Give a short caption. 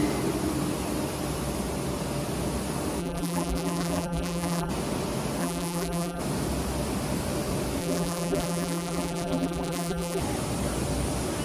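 An extrusion laminating and coating machine running steadily.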